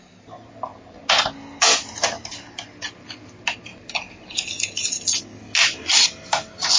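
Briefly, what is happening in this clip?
Small magnetic balls clicking and snapping against each other as blocks of them are handled, with short scraping runs as a plastic scraper is pushed between rows to split them off.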